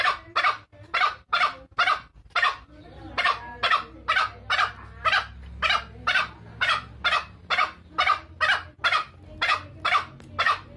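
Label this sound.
junglefowl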